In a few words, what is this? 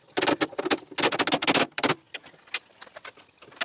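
screw removal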